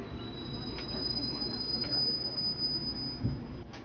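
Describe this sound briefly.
Subway train slowing into a station, heard from inside the car.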